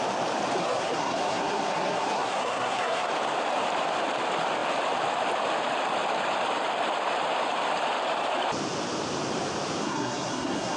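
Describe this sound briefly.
Rocky mountain stream running over stones: a steady, even rush of water.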